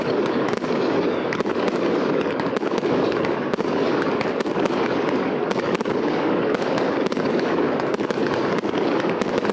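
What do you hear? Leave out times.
Fireworks display: a dense, continuous crackling rush of bursting aerial shells and a burning pyrotechnic waterfall, riddled with small cracks and pops.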